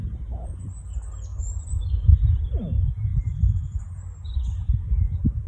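Garden songbirds chirping and singing, short high calls and trills scattered through, over a steady low rumble.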